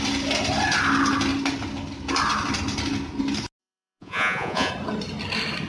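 A glass lid set onto a frying pan with a clink near the start, over a steady low hum, with short wavering calls in the background. After a brief dropout, boiled rice is tipped from a steel pot into another pot with a loose rustle and clicks.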